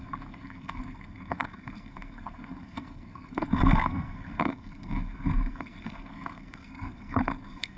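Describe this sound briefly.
Paddle strokes on a narrow racing boat, picked up through its deck.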